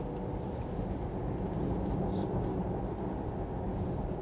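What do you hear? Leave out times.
Steady low road and tyre rumble heard inside the cabin of a moving Porsche Taycan 4S. It is an electric car, so there is no engine note, and a couple of faint ticks sit on top.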